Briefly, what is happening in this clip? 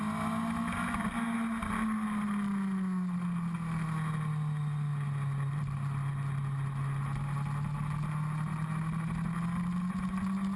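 Honda CBR1000RR's inline-four engine running at high revs, its pitch rising and falling in long sweeps as the rider goes on and off the throttle around the track.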